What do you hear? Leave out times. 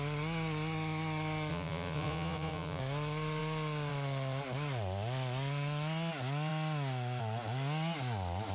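Stihl MS 250 two-stroke chainsaw at full throttle, cutting through a tree trunk. Its pitch dips again and again under the load of the cut.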